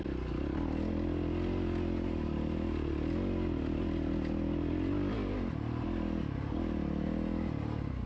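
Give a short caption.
Yamaha WR450F's single-cylinder four-stroke engine running under load up a dirt track. Its pitch rises and falls as the throttle opens and closes.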